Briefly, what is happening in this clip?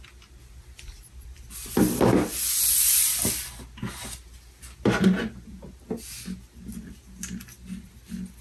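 Handling noise from a precision screwdriver and its bit case: light clicks and rubs as the parts are worked by hand, with a few louder knocks as the case is picked up and set down on the table.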